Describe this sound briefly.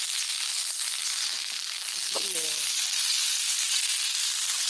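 Sausages and bagels sizzling on a cast-iron griddle over a portable gas stove, a steady frying hiss.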